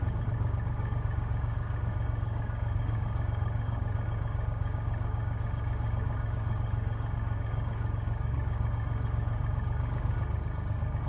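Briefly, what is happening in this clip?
Tractor engine running steadily as the tractor drives along, heard close up from its own bonnet. The engine note stays at a constant pitch with no change in revs.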